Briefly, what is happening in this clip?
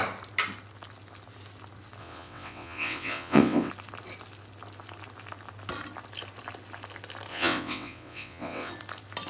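Metal spatula stirring coconut-cashew paste into a simmering vegetable gravy in a steel kadai, scraping the pan, with a handful of sharp knocks of the utensil against the pan spread through.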